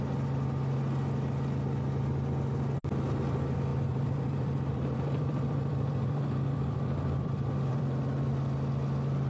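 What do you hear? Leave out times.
Helicopter engine and rotor running steadily, heard from inside the cabin as a loud, even drone with a strong low hum.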